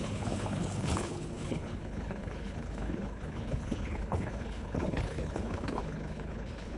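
SsangYong Rexton Sports pickup's diesel engine running low and steady as the truck crawls over loose rocks and gravel, with tyres crunching and stones knocking under it, a few sharper knocks past the middle.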